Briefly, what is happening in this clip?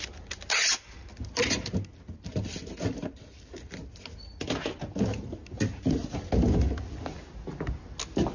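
Cardboard boxes being handled and shifted, with irregular rubbing and scraping of cardboard and a few sharp knocks.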